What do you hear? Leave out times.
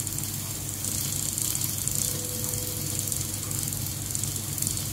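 Steady faint hiss of steam escaping from the jet holes of a homemade tin-can steam turbine heated by a small burner flame, over a low steady hum.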